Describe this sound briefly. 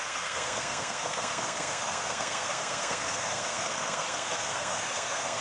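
Fountain water splashing: thin arching jets falling onto the pool surface and water spilling over the stone rim of the basin, a steady rushing splash.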